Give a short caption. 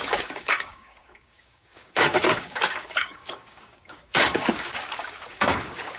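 Ice on a galvanized stock tank being chopped through with a hand tool.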